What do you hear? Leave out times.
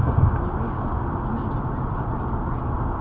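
Steady road and engine noise inside a moving car, picked up by a dashcam microphone.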